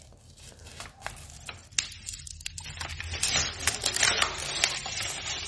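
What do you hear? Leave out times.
Bubble wrap crinkling and tearing on and off as it is cut away with scissors.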